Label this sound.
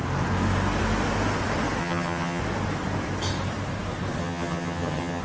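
traffic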